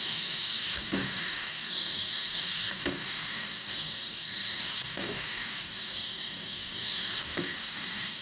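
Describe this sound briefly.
Clockwork motor of a small plastic wind-up frog toy running with a steady high whirring hiss.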